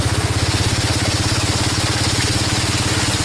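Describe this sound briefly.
Floodwater running and trickling in a steady rush.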